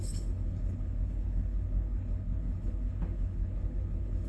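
Steady low rumble of an engine running at idle, with a few faint clicks.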